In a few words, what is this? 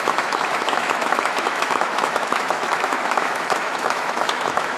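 applause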